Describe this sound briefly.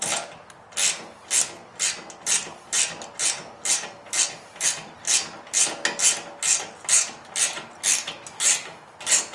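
Ratcheting wrench clicking as it tightens the nut on a generator wheel's axle bolt.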